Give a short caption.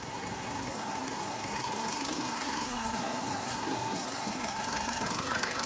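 Vintage 1920s cinema film projector, converted for sound, starting up and running, its mechanism clattering steadily with a steady high hum.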